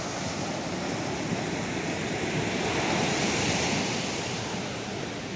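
Sea surf: small waves breaking and washing up the sand in a steady rush, swelling to its loudest about two and a half to three and a half seconds in.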